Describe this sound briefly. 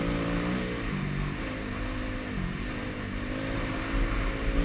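Enduro dirt bike engine under way on a trail, the revs climbing and dropping again and again as the throttle opens and closes and gears change.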